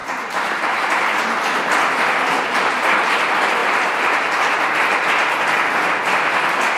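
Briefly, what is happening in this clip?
Audience applause.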